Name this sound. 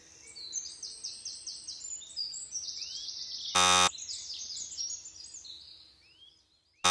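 birds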